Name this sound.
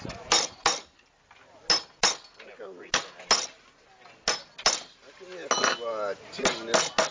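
hammer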